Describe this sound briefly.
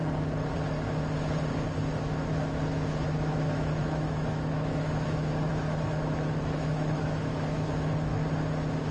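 MB Sports F21 Tomcat wake boat's inboard engine running at a steady speed, a constant low hum over the rush of its churning wake.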